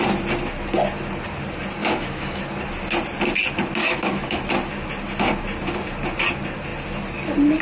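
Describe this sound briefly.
Steel ladle knocking and scraping against an aluminium pot as thick ragi mudde dough is beaten and stirred: irregular sharp clacks, sometimes several in quick succession.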